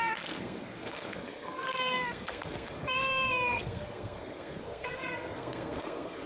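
Black cat meowing four times: a long level meow at the start, two shorter ones around the middle, and a faint short one about five seconds in.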